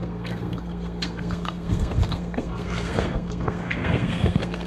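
Eating sounds of crispy fried tilapia and rice eaten by hand: chewing, crunching and lip smacks with scattered small clicks. A steady low hum runs underneath.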